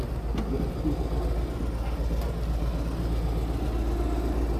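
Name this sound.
street traffic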